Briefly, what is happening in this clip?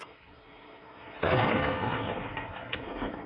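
A wooden club hitting a rusty metal bucket.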